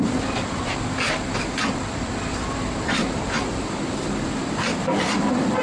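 Small trowel scraping and dabbing cement adhesive onto the concrete rim of a sink cut-out in short separate strokes, with a low heavy thump right at the start.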